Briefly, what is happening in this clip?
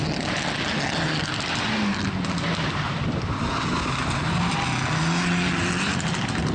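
Rally car engines revving hard as the cars accelerate out of tight corners. The pitch climbs and drops back again and again through gear changes, with some tyre squeal.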